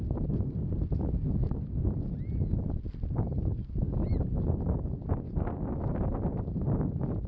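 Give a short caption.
Heavy wind buffeting an action camera's microphone: a loud, uneven rumble that rises and falls with the gusts.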